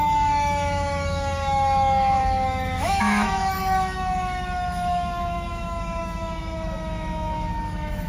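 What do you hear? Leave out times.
Fire truck siren.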